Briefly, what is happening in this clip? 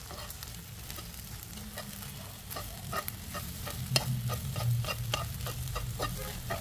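Eggs sizzling as they fry in a nonstick pan while a spoon stirs and chops them into scrambled pieces.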